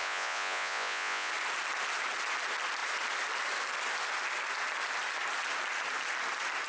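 A large seated audience applauding: dense, steady clapping that starts to die down at the very end.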